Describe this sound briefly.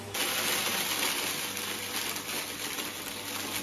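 Hoover Breeze Evo upright vacuum cleaner running steadily as it sucks up scattered potting soil from a rug, with a crackle of grit going up the nozzle.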